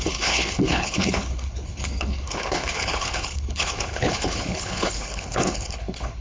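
Scattered knocks, taps and scrapes of a baby macaque's hands and feet on a hollow plastic toy motorbike as it clambers over it. A brief wavering vocal sound comes just after the start.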